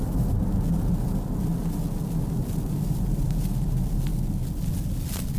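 Steady low road and engine rumble inside a moving car's cabin, with a few faint ticks in the second half.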